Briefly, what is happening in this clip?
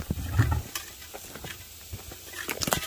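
Footsteps crunching irregularly on dry dirt, twigs and scattered debris as someone walks.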